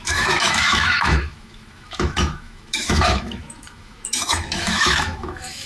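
A slotted metal spatula scraping and stirring beef pieces, yogurt and masala around an aluminium pot while they fry, in about five rough strokes, the longest about half a second in.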